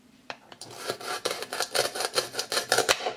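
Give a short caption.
Plastic toy vegetables being cut apart at their velcro joins with a toy knife.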